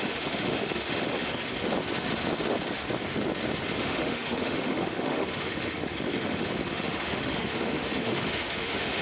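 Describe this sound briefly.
River ferry's engine running steadily under way, a loud, even drone.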